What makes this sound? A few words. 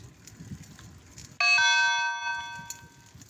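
bicycle bell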